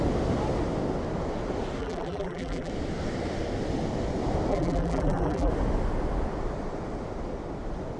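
Ocean surf breaking and washing up on a sandy beach, a steady rushing noise, with wind buffeting the microphone.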